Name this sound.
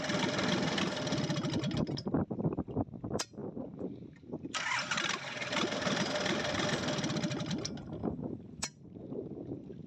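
boat engine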